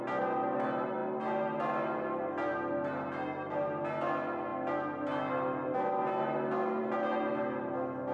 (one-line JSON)
{"title": "Pl. Saint-Vaast, Armentières, France - Armantières - église St-Vaast - volée tutti", "date": "2020-07-01 10:00:00", "description": "Armentières (Nord)\ntutti volée des cloches de l'église St-Vaast", "latitude": "50.69", "longitude": "2.88", "altitude": "18", "timezone": "Europe/Paris"}